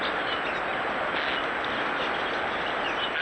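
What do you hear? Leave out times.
Steady rush of a storm's wind and hail, with small birds chirping through it.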